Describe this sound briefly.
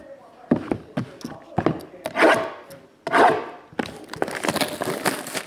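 Hands opening and handling a cardboard trading-card box and its foam-lined insert: an irregular run of knocks, scrapes and rustles.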